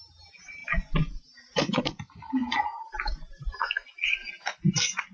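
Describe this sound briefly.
Irregular thuds and knocks of someone running on a woodland path with a handheld camera jostling in hand.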